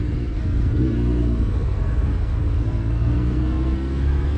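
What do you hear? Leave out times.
1999 Yamaha FZS600 Fazer's inline-four engine running under way, its pitch rising and falling several times with throttle and gear changes.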